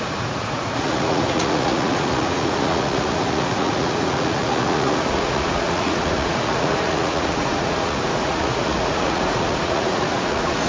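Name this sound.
ventilation fan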